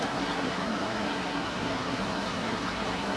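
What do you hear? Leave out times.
River towboat's diesel engines running steadily with a low drone while it pushes loaded barges upstream.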